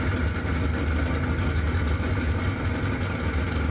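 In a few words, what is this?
boat engine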